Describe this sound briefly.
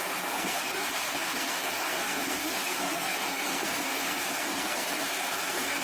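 Small waterfall: a thin cascade of water falling down a rock face, making a steady, even rushing hiss.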